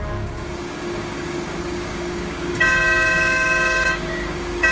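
Warning horn sounding two long, steady blasts, each about a second and a half, the pre-blast warning signal at a demolition blow-down, over a low steady hum.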